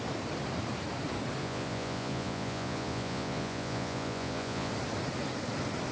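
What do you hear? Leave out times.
Water of a stream rushing over rocks, a steady rushing noise.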